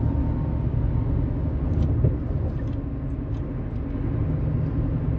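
Steady road and engine rumble heard inside a vehicle's cab while it cruises at freeway speed, with a single light tap about two seconds in.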